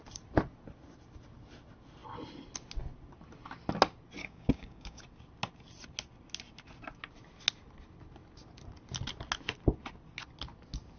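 A trading card and a clear plastic card holder being handled: scattered faint clicks, taps and short rustles of plastic and card.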